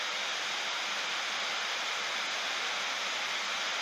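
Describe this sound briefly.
Heavy rain falling on a sheet-metal roof: a dense, even hiss that holds steady, with no thunder.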